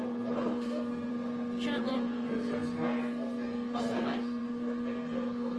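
A steady low hum throughout, over which a meerschaum tobacco pipe is drawn on: a few short, soft puffs and lip sounds about two seconds apart.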